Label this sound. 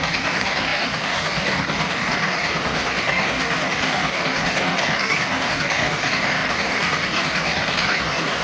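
tractor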